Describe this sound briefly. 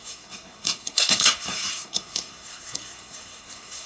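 Hands handling and smoothing a turned cloth pad of flannel and polyurethane laminate on a cutting mat.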